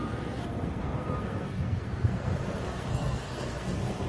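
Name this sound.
backup alarm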